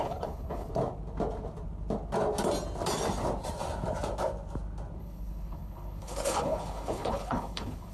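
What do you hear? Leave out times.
Hand tin snips cutting thin galvanized steel sheet: irregular crunching clicks as the blades close.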